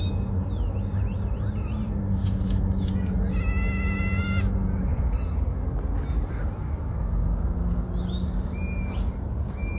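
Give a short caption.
Birds calling outdoors.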